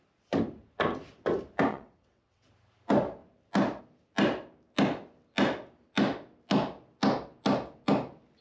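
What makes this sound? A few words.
wood knocking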